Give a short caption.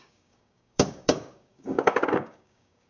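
A mallet tapping a bearing into a heated aluminum motorcycle crankcase, a 2006 Kawasaki KX250F case half, to seat it. The taps come in bursts of several quick strikes, with pauses between the bursts.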